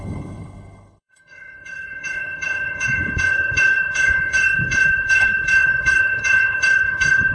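Railroad level-crossing bell ringing in a fast, even rhythm of about three strikes a second while the crossing gates come down, warning of an approaching train. It starts about one and a half seconds in and stops suddenly near the end.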